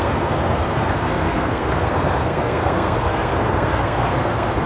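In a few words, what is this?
engine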